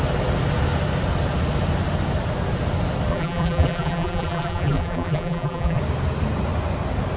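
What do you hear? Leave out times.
Steady low drone of a coach bus's engine and road noise at cruising speed, heard inside the driver's cab.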